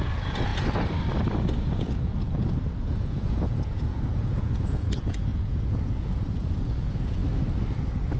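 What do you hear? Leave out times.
Steady wind rumble on the microphone of a camera riding along on a moving bicycle.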